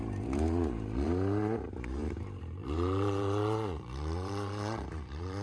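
Can-Am Maverick X3 turbo side-by-side's engine revving up and down in about five throttle bursts under load as it climbs over logs, the longest surge held about two and a half seconds in.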